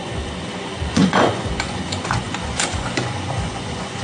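Glass pot lid lifted off and set down with a clatter about a second in, then a wooden spatula knocking and scraping against the pot as the goat meat is stirred, a few separate taps.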